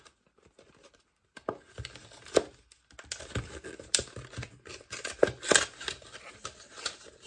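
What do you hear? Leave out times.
Paper wrapping being torn and peeled off a puzzle cube.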